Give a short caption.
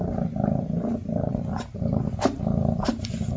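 Maine Coon cats purring close up, a steady low rumble throughout. Over it come many short soft clicks and rustles of the mother cat licking and grooming her kitten's fur.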